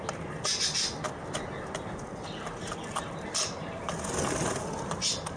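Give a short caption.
A young white dove preening: soft feather rustles, light scratches and small clicks in short irregular bursts.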